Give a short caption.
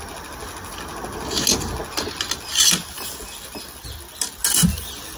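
A few scattered light knocks and clinks.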